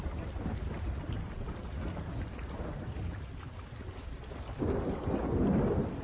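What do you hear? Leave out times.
Steady rain with rolls of thunder.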